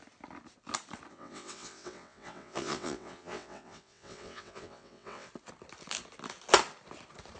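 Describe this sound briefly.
Cardboard shipping box being handled and opened: irregular scraping and rustling of cardboard and packing tape.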